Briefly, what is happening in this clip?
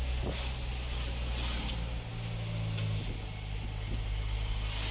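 Loaded truck's engine running steadily on the road, with a few short knocks or rattles over the hum.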